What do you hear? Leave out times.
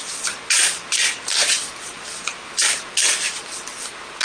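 A deck of large oracle cards being shuffled by hand: about nine or ten short, irregular swishing strokes of the cards with quiet pauses between them.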